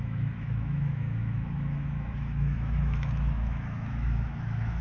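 McLaren sports car's engine idling: a steady low rumble that swells and eases slightly.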